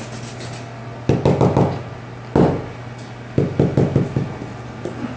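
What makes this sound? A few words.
marker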